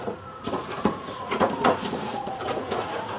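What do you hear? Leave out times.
Printed leaflets and a cardboard box being handled: rustling paper with light taps and knocks as items are set down and taken out of the box.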